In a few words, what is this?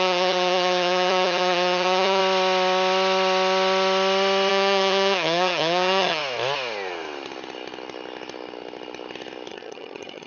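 chainsaw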